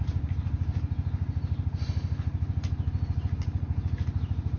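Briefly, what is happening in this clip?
A small engine running steadily at idle, a low even drone throughout.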